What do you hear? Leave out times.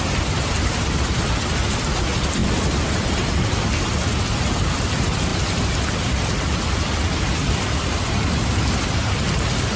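Steady rain falling, an even hiss with no break.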